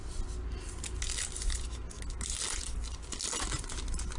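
A foil trading-card pack wrapper being torn open by hand, crinkling in a few noisy bursts, the loudest about two and a half and three and a half seconds in.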